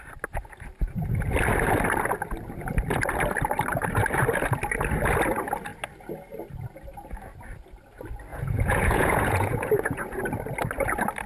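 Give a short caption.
Scuba diver breathing through a regulator underwater, recorded close up.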